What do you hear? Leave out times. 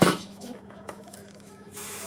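Screwdriver working rusty screws loose on an old gas stove's steel base and small valve fitting: scattered metal clicks, scrapes and taps at irregular moments.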